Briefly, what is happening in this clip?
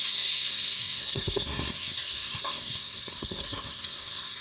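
Garlic sizzling in hot oil in an aluminium pot, a steady hiss.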